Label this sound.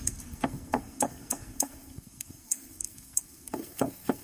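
knocking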